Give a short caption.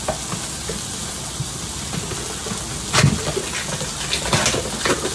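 Sausage patties sizzling steadily in a frying pan, with scattered knocks and taps from handling a plastic tub of protein powder and a blender cup.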